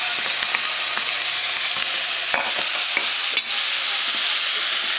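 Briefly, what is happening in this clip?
Food sizzling steadily in a hot frying pan.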